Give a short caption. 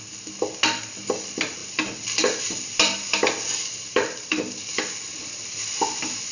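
Diced chayote sizzling as it sautés in ghee in a metal pan, with a spatula scraping and knocking against the pan as it is stirred.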